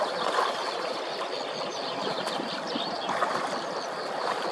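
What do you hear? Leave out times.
Steady rushing of river water with a few short sharp ticks scattered through it.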